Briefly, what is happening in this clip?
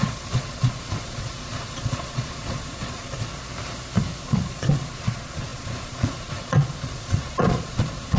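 Chicken sausage and vegetables sizzling in a stainless steel skillet while a spatula stirs them.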